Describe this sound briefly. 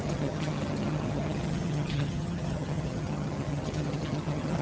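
Heavy rain pouring down on glass walls and an awning, a steady dense hiss of water.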